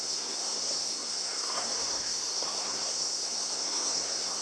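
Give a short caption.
Shallow river running over rocks: a steady, even rush of water, with light splashing from a person wading through the current.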